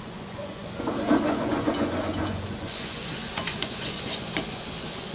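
Sabudana (sago) sticks deep-frying in hot oil, sizzling steadily. The sizzle swells about half a second in and settles into a steady high hiss. A few light clicks come from a perforated metal frying spoon stirring the sticks in the oil.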